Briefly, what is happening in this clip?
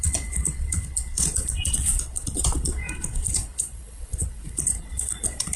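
Typing on a computer keyboard.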